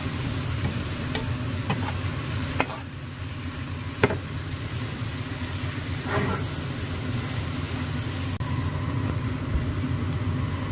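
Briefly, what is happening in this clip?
Squid and vegetables sizzling in a hot frying pan while being stir-fried with a slotted metal spatula: a steady frying hiss with scattered sharp clacks and scrapes of the spatula against the pan.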